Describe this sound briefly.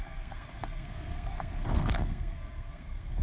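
Wind buffeting a camera mounted on a flying kitesurfing kite.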